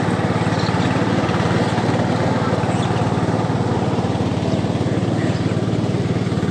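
Small engine of a mini-tractor grass cutter running steadily, with a fast even pulse.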